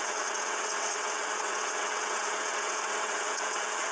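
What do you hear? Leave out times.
Steady microphone hiss with a faint low electrical hum: background room tone.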